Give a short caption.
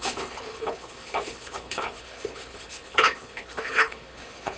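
Soft, irregular handling sounds: a wet paper towel being pressed and dabbed around a hole saw on a cast iron plate, with light taps and wet patting, over a faint steady hum.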